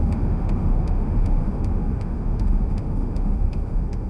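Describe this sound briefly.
Ford F-150 turn-signal indicator ticking steadily and evenly inside the cab, over the truck's low engine and road rumble.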